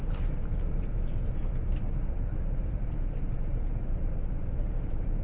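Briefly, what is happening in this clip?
Steady low rumble of a coach bus's engine and running gear heard from inside the passenger cabin.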